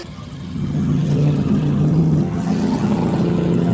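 Honda Civic engine accelerating, heard from inside the cabin: its pitch rises for about two seconds, then holds steady as the car cruises.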